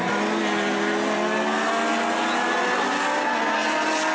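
Race car engine under hard acceleration, its pitch dipping briefly near the start and then climbing slowly and steadily.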